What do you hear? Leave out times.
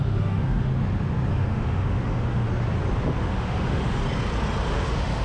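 City street traffic: engines of cars and motorbikes running close by over a steady low rumble.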